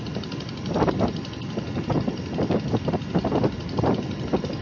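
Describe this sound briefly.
A bhutbhuti's single-cylinder diesel engine chugging with a rapid, uneven knocking beat.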